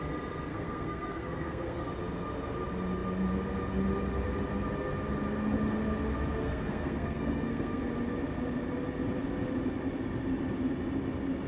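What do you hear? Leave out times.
SBB Re 460 electric locomotive pulling away with a train of InterCity coaches.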